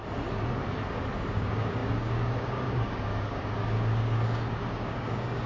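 Fire engine's diesel engine running steadily at close range, a continuous engine drone with a strong low hum.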